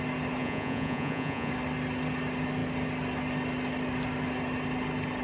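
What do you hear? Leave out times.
Steady machine hum with a constant low drone, from a motor running in the background.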